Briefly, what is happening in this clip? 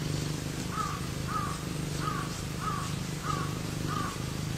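Cat purring steadily, a low pulsing sound.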